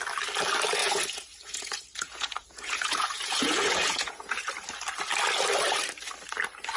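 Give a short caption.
Soaked grout sponges being squeezed by hand in a tub of sudsy rinse water.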